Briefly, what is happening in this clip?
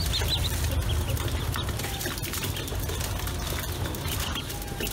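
Ducklings peeping, with many short, high chirps repeated throughout.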